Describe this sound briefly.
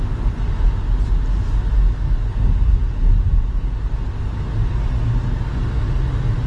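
Car driving up a winding mountain road, a steady low rumble of engine and tyre noise.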